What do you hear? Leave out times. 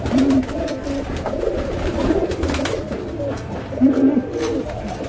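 Domestic pigeons cooing continuously in a loft.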